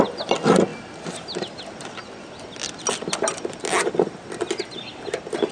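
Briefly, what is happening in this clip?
Scattered clicks, knocks and rattles of hands working a steel winch cable, a swivel hook and plastic zip ties on a wooden bench.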